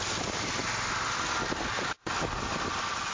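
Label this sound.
wind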